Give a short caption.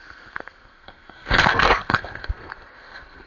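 Sea surf and splashing water close to the microphone at the waterline: a steady muffled wash of waves with several sudden splashes as waves break over the camera.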